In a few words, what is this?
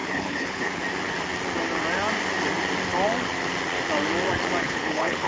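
drone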